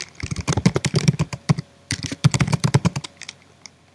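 Fast typing on a computer keyboard: two quick runs of keystrokes, each about a second or so long, with a short break between them and a longer pause near the end.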